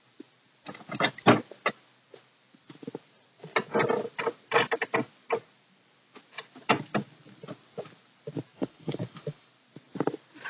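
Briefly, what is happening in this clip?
Kittens playing.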